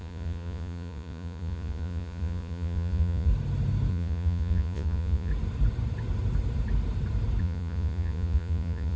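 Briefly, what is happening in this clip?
Low, steady rumble of road and engine noise inside a moving car.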